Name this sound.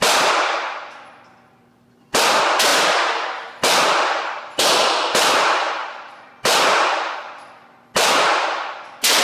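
gunshot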